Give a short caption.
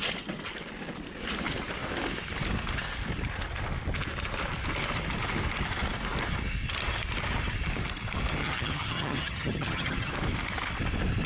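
Wind buffeting a helmet-mounted GoPro's microphone as a mountain bike descends a rough trail, with a steady stream of rattles and knocks from the bike and its tyres over roots and rocks.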